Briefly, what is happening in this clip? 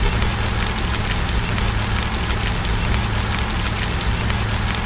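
Steady rain falling, a dense patter of many small drops with a low steady rumble underneath and no thunder.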